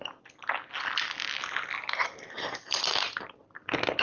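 Close-miked chewing of a mouthful of tahu gimbal with bean sprouts and cabbage: a run of crisp crunches, the loudest about three seconds in.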